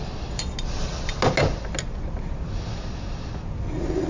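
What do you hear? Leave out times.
A metal L-square rubbing and sliding over a leather hide as it is handled.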